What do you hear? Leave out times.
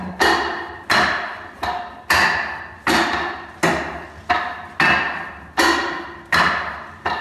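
Wing Chun wooden dummy being struck on its wooden arms and trunk by hands and forearms.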